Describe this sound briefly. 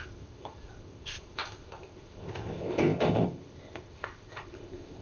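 Kitchen utensils and dishes being handled: a drawer is opened and rummaged, with scattered clinks, two sharp clicks and a louder scrape.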